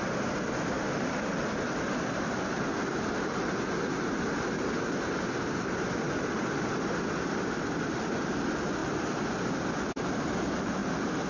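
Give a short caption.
Whitewater river rushing over boulders.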